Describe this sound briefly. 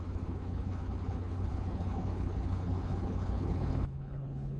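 Helicopter engine and rotor running with a steady drone, heard inside the cabin.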